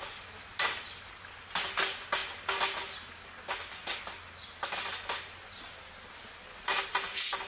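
Wire-mesh cage trap clanking and rattling in irregular sharp knocks as its door is lifted open, with a cluster of louder knocks near the end.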